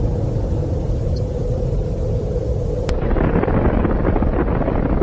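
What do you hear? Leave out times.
Loud, deep, steady rumble of a nuclear explosion.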